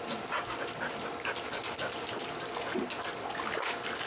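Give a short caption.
Golden retriever barking in short, separate barks at a swimming pool.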